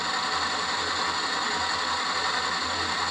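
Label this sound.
milling machine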